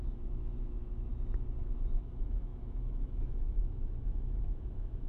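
Steady low rumble of a car's engine and tyres heard from inside the cabin while driving along a sealed road.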